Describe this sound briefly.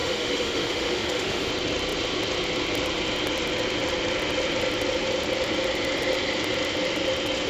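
Bambu Lab A1 3D printer running, its motors and moving bed sped up tenfold into a steady whirring, rattling chatter.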